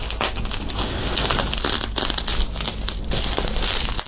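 Plastic bubble wrap crinkling and crackling as it is unwrapped by hand, in quick irregular rustles.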